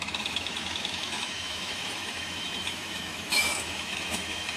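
Electric hand mixer running steadily with a whine, its beaters whipping butter in a glass bowl. A brief louder clatter comes about three and a half seconds in.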